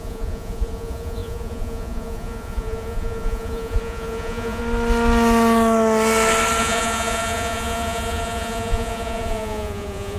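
Radio-controlled model airplane's propeller drone passing close by. It swells to its loudest about five and a half seconds in, drops in pitch as the plane goes past, then fades and drops in pitch again near the end.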